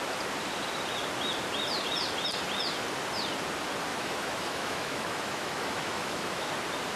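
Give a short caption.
Steady outdoor background hiss.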